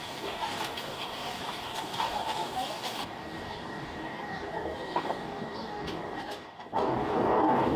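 Steady background bustle of a shop, with a faint high whine in the middle. It cuts suddenly to a louder, fuller bustle about seven seconds in.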